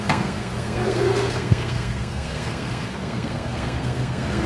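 Car door being opened: a click of the door handle and latch, then a short knock as the door swings open, over a steady low hum.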